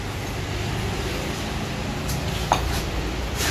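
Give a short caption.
Workshop metalwork on steel motorcycle sprockets: metallic clinks as the sprockets are handled and set in place.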